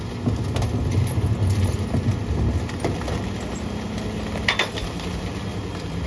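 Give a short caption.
Peterbilt 520 Heil rear-loader garbage truck running its packing cycle: the engine rises and falls in pitch as it drives the hydraulics, while the packer blade sweeps and compacts a heavy load.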